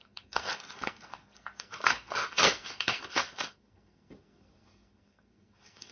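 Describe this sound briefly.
Brown paper mailer crinkling and tearing as a utility knife cuts it open, a run of sharp crackles. After a short pause comes a longer, smoother rustle of paper as the cardboard box inside is slid out.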